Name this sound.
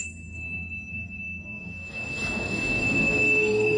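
tuning fork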